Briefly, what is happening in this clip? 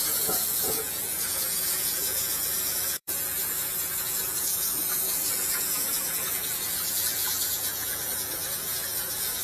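High-pressure washer lance jetting water down into a drain pit, a steady hiss of spray.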